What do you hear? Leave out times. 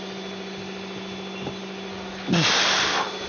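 A man's voiced, effortful exhales during a hard exercise.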